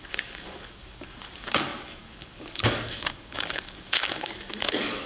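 Sheets of paper rustling and being handled close to the podium microphone in several short bursts, with one sharp knock about one and a half seconds in, the loudest sound.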